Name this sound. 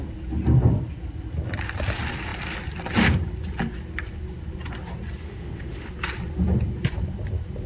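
plastic bag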